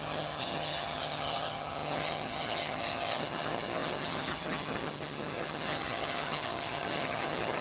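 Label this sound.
tractor engine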